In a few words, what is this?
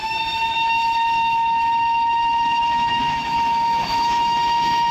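toy train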